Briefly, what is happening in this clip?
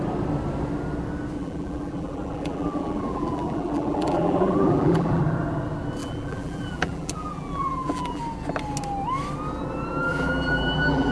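Emergency vehicle siren wailing in slow rising and falling sweeps over a steady low engine hum.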